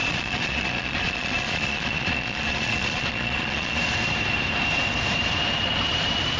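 Diesel train running, a steady rushing noise with a high whine that slowly rises in pitch, easing off near the end.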